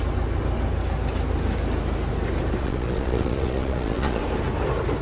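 Engine of a homemade logging truck running steadily under load as it crawls along a muddy track, with a couple of sharp knocks, one at the start and one about four seconds in.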